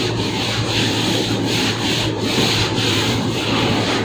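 A whiteboard eraser rubbed back and forth across a whiteboard, wiping it clean in steady strokes about two a second.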